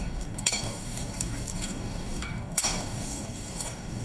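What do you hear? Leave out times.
Two metal spoons tossing dry fried potato shreds and peanuts in a ceramic bowl: a steady crisp rustle of the crunchy mix.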